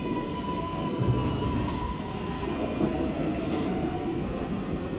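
New York City subway train running through an underground station: a steady rumble of wheels on rails under an electric whine from its motors. A high steady tone fades out about two and a half seconds in, and a lower tone takes over.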